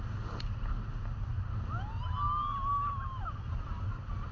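Wind buffeting the camera's microphone and water rushing and splashing around a towed inflatable banana boat at speed, a loud steady rumble. About two seconds in, a rider lets out a drawn-out yell lasting a second or so, and there is a brief click about half a second in.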